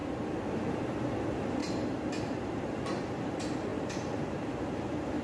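Steady loud drone of running cooling-tower machinery. About one and a half seconds in come five sharp metallic clinks roughly half a second apart, from the chain hoist as the motor is lowered.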